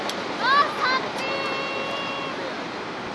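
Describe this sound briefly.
A person screaming loudly as the canyon swing jumper drops.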